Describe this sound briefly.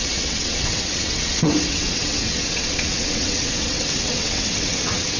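Kitchen faucet running steadily into a stainless steel sink, splashing over hair being rinsed under the stream.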